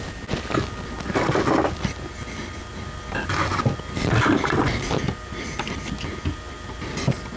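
Light handling noises at a circuit board clamped in a PCB holder: scattered clicks and taps with a few short scraping rustles, as a capacitor lead is bent into place and soldered.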